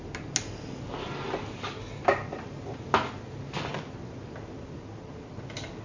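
A few faint, separate clicks and knocks from a mini desktop computer and its cables being handled on a table.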